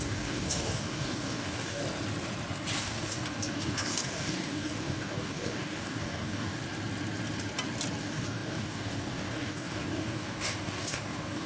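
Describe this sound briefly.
Venison liver frying in bubbling pan juices in a frying pan, sizzling steadily, with a few sharp clicks of tongs against the pan.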